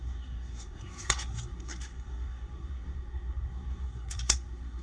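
Tarot cards being flipped and slid against one another in the hands: a cluster of faint crisp clicks about a second in and another couple near the end, over a steady low hum.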